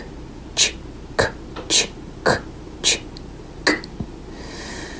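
A series of about eight short, sharp clicks, unevenly spaced at roughly two a second.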